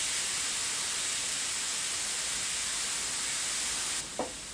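Gravity-feed airbrush spraying ink: a steady high hiss of air through the nozzle that cuts off suddenly about four seconds in.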